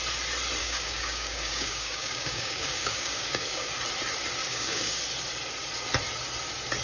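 Onions and tomatoes sizzling in hot oil in an aluminium pressure cooker, stirred with a metal ladle that clicks and scrapes against the pot a few times.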